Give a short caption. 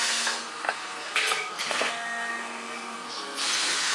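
Compressed air hissing in two long blasts, with a few metallic clinks in the quieter gap between them.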